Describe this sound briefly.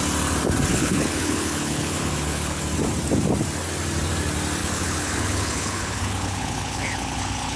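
An engine running steadily.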